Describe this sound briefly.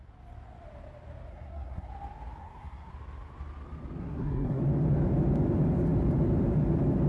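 Jet airliner engines spooling up, as on a takeoff roll.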